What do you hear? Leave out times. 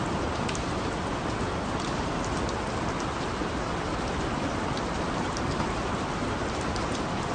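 Steady rain falling, with scattered sharper drop ticks through the steady hiss.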